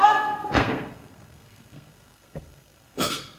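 A drawn-out, voice-like call held on one pitch and then stepping up, cut off by a heavy thump just under a second in. A few scattered knocks and shuffles on the stage follow as the cast stand.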